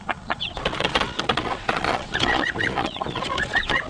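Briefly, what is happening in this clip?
Silkie hen clucking and chicks peeping.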